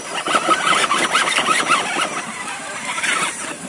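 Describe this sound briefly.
Electric RC rock crawler's motor and geartrain whining in short, irregular bursts of throttle as its tyres scrabble and grind on crumbly sandstone, with a thin steady high tone underneath.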